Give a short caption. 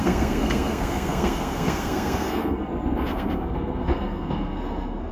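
A train moving along the track past the microphone.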